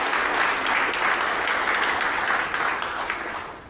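Applause from a room of people, a dense patter of many hands clapping, fading away near the end. It greets a successful stage separation.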